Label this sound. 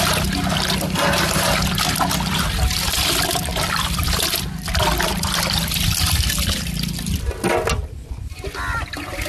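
water splashing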